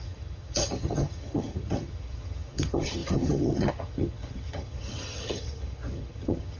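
Small clicks and knocks of a lawn mower carburetor and its linkage being handled and fitted by hand as it is bolted back on. There is a sharp click about half a second in and a cluster of knocks in the middle, over a low steady hum.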